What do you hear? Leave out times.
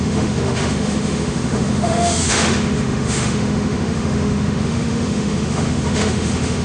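Automatic stretch blow molding machine for plastic jars running: a steady low mechanical hum broken by short hisses of compressed air, about four of them.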